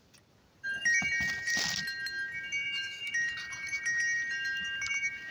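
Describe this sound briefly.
Tinkling chimes: many clear, high metal notes ringing and overlapping, with a few sharper clinks among them.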